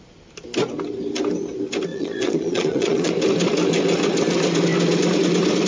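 Pandora House electric sewing machine starting to stitch about half a second in, sewing one of its pattern stitches. The needle strokes quicken and the sound grows louder as it runs.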